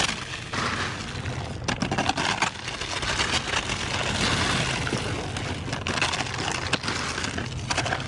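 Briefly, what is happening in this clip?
Plastic ice scraper scraping and chipping a glaze of ice off a car windshield, with repeated cracks and crunches as the partly melted ice breaks loose in sheets.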